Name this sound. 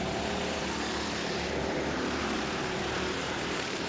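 go-kart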